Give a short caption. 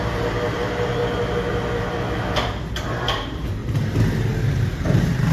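Motorcycle engine idling steadily, with a handful of sharp metallic clunks.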